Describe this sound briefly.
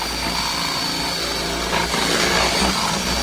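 DeWalt cordless drill running steadily under load, its motor whining as the bit enlarges a cable hole in a boat's console.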